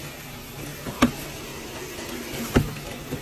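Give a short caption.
Top-loading washing machine filling, water pouring into a sudsy drum of laundry over a steady low machine hum.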